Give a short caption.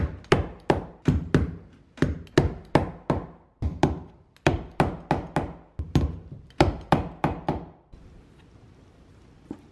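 Shoemaker's hammer driving nails into a stacked leather heel base.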